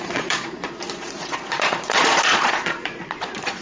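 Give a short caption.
Clear plastic packaging crinkling and rustling as it is handled.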